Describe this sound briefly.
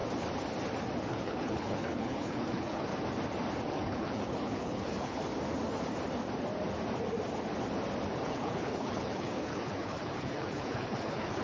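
Steady, loud rushing of a FlowRider sheet-wave machine: water pumped in a thin fast sheet up its sloped ride surface.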